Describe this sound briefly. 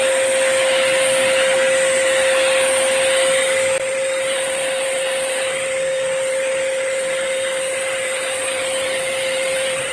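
Light clicks and scrapes of a stick stirring finish in a tin can.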